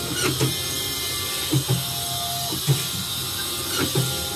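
Light mechanical clicks and knocks from a CNY portable embroidery machine and its hoop frame, in about four pairs roughly a second apart, over a steady hum.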